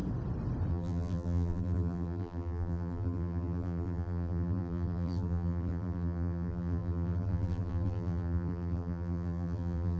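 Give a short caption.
Steady engine and tyre rumble heard from inside the cabin of a car driving along a paved road.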